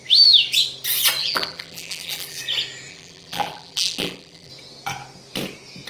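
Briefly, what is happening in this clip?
Budgerigar warbling.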